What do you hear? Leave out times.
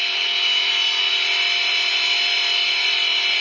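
Vertical-column stone profiling machine grinding a stone sphere: a steady, high-pitched whine over continuous grinding noise.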